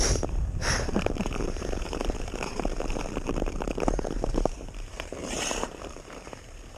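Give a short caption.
Yamaha Kodiak 450 ATV running across a frozen field.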